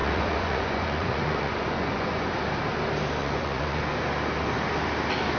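KiHa 40-series diesel railcar running: a steady rushing train noise over a low, steady engine hum.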